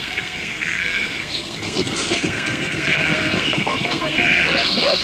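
A flock of sheep bleating, several calls one after another, the loudest near the end.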